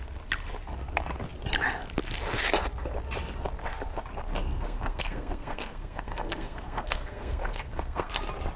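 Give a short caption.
Close-miked eating of rice and curry by hand.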